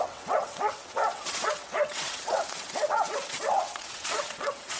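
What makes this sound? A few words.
dog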